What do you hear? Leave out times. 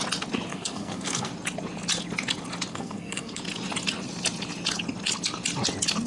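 Close-miked eating sounds of people biting and chewing spicy fried chicken drumsticks.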